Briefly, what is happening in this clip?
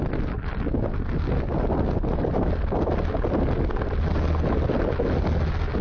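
Mountain bike riding recorded from the bike.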